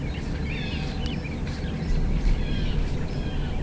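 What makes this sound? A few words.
bird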